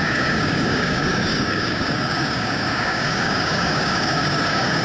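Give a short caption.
Skis sliding and scraping over a groomed, hard-packed ski run, with wind noise on a helmet-mounted camera.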